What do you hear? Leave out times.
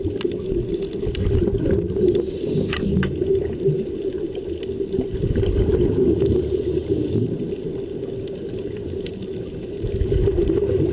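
Surface-fed air supply of an underwater-walking diving helmet.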